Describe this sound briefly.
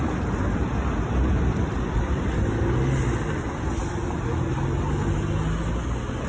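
City road traffic: car engines and tyres running past in a steady wash of noise.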